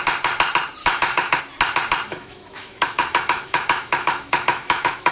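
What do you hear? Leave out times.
Ball-peen hammer striking a silver strip against the horn of a steel anvil, bending it for a ring.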